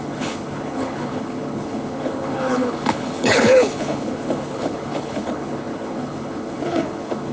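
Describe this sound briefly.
Lionesses at a buffalo carcass giving short growls and snarls as they feed.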